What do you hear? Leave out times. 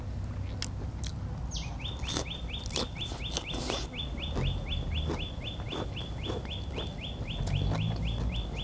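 Close-up chewing and crunching of spicy stir-fried frogs, with scattered sharp crunches.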